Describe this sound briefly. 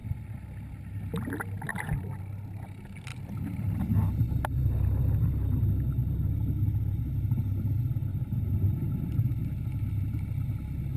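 Underwater scooter running, heard through a GoPro's waterproof housing as a muffled low rumble with water rushing past.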